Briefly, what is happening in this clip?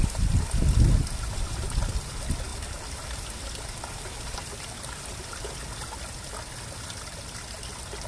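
Water trickling steadily into a garden pond.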